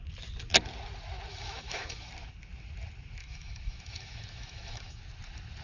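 Baitcasting reel being cranked on a retrieve, with one sharp click about a second in and a couple of fainter ticks later, over a steady low rumble.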